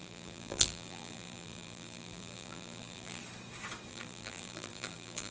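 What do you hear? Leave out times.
Small metal clicks and taps from handling shotgun parts, a pin drift and a steel bench vise.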